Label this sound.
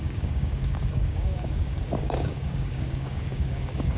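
wind noise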